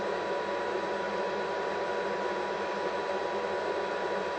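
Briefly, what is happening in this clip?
Steady mechanical whirring hum with hiss, unchanging throughout.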